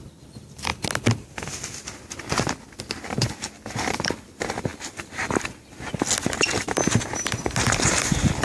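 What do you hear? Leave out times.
Irregular footsteps and shoe scuffs on a concrete skatepark bowl, with sharp knocks and rubbing from handling the recording phone.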